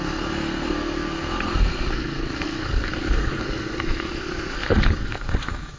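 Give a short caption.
Motorcycle engine running steadily.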